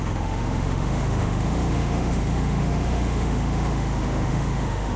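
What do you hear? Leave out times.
A vehicle engine running steadily on the move.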